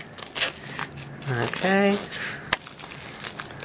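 Clear plastic shrink wrap being torn and peeled off a cardboard box, crinkling irregularly, with one sharp click a little past the middle.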